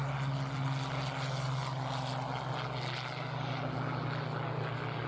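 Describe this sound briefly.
Supermarine Spitfire's V12 piston engine running at high power as it takes off and climbs away.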